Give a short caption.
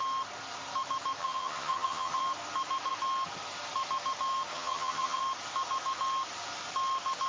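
Morse code from the SAQ Alexanderson alternator transmitter, heard as a monitor tone of about 1 kHz keyed on and off in dots and dashes, over a steady background hum and hiss.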